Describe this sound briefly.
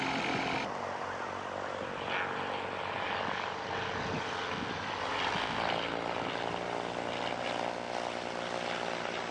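Light single-engine propeller planes' piston engines running, heard across several cut-together clips.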